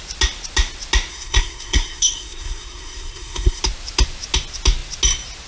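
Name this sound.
ratchet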